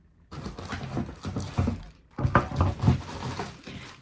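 Plastic wrapping and cardboard packaging rustling and crinkling, with small knocks, as a hot-air styler is lifted out of its box. It starts abruptly about half a second in.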